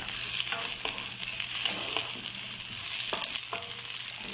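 Onion, ginger, lemongrass and green chilies sizzling in hot oil in a wok, stirred with a wooden spatula that scrapes and knocks against the pan a few times.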